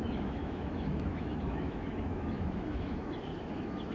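Steady low rumble of a freight train going away, easing slightly, with a few faint bird chirps over it.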